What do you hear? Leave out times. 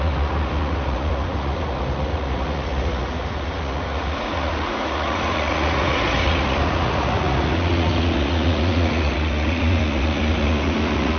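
Leitner LH500 snowcat's MAN D2866 six-cylinder diesel running under load as the tracked machine pushes and spreads chopped maize silage. There is a deep steady rumble, and the engine pitch rises and falls as the load changes.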